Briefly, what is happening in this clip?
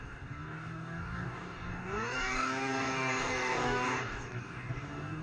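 Two-stroke snowmobile engine being ridden hard, its revs rising and falling again and again as the throttle is worked.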